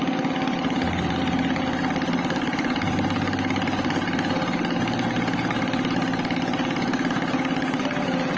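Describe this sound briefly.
Engine of a narrow wooden river boat running steadily under way, holding an even pitch and firing rhythm.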